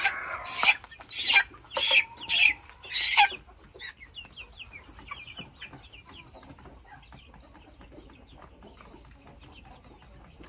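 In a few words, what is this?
chickens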